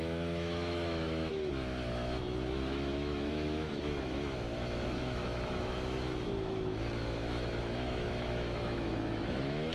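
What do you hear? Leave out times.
Kawasaki KLX110 pit bike's small single-cylinder four-stroke engine heard on board while being ridden hard over a dirt track, its revs rising and falling over and over.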